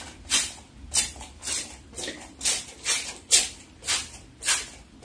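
Trigger spray bottle squeezed over and over, about two sprays a second, each a short hiss of watered-down white chalk paint misting onto wood furniture for a whitewash effect.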